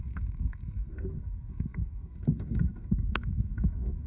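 Muffled water noise heard underwater: a steady low rumble of moving water with scattered small clicks and taps. A faint high steady whine fades out about a second in.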